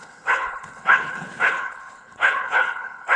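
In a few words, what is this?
dog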